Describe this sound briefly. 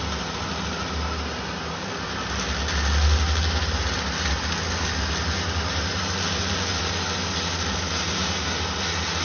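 Flexible-shaft rotary tool spinning an 80-grit abrasive-tape bob inside a cast-iron cylinder head port, polishing it smooth.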